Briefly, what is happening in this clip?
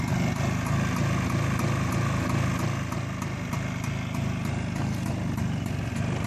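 1964 Vespa 150 VBB2T scooter's single-cylinder two-stroke engine idling steadily on its stand.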